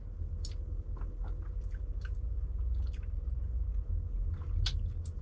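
A person sipping beer and tasting it: soft wet mouth sounds, lip smacks and tongue clicks, scattered through, with a sharper smack a little before the end.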